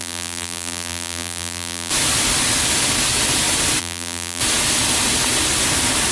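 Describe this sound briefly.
The Sgwd yr Eira waterfall's curtain of water falling onto rock, heard close up: a steady, loud hiss of falling water.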